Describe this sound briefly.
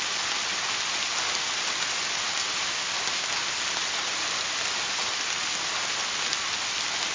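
Heavy rain falling steadily: a dense, even hiss with a few sharper drop ticks here and there.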